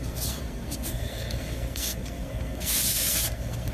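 Hands rubbing and smoothing paper over chipboard: a few short swishes, then a longer, louder swish about three seconds in as the paper-covered board is slid and handled, over a steady low hum.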